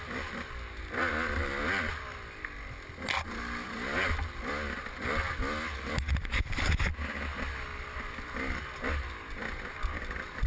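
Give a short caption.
KTM 200 XC two-stroke dirt bike engine revving up and down over and over under hard trail riding.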